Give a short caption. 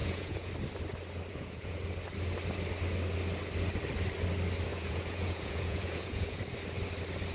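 A steady low hum with an even rushing, wind-like noise over it, unchanging throughout.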